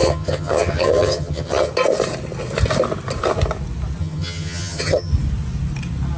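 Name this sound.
stirring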